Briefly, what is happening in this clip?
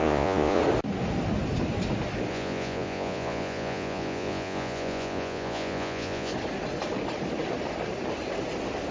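Passenger train running along the track, heard from a window of the moving carriage: a steady rumble and rush of wheel and rail noise with some clatter.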